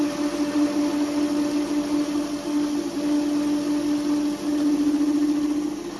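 Metal lathe running with its chuck spinning as a cutting tool works the end of a small tubular workpiece: a steady mechanical hum with a strong even tone, dropping in level near the end.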